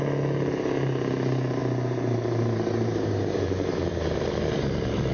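Scania 143M 420 truck's V8 diesel running flat out while pulling a weight-transfer sled. Its steady drone slowly drops in pitch as engine speed falls under the sled's growing load.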